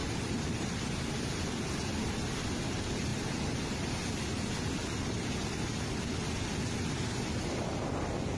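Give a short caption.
Water rushing loudly and steadily through a dam's crest-gate opening where the gate's chain link has broken, letting water out uncontrolled.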